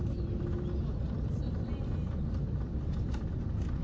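Steady low rumble of an Airbus A330-200's engines and airflow, heard inside the passenger cabin from a rear window seat.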